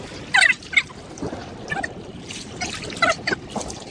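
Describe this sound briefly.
Sea water sloshing and splashing irregularly as a person wades waist-deep and drags a large fishing net through it.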